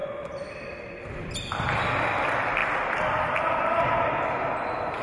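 Live basketball game sound: a ball bouncing on a wooden court amid general court noise, which grows louder from about one and a half seconds in. The sound drops out for an instant near the end.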